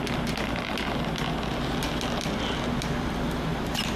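Hot glue gun laying a thin bead of glue along a plastic binder: faint, irregular small clicks and crackles over a quiet room background.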